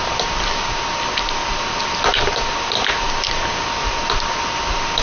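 Scattered faint clicks of a computer mouse and keyboard, some in quick pairs or threes, over a faint steady tone.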